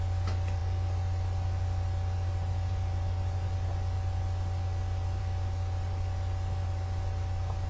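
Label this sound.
electrical hum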